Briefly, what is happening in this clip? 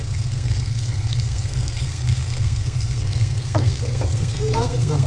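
Masala-coated fish sizzling steadily as it shallow-fries in hot oil in a non-stick pan, with a few sharp clanks of cookware against the pan.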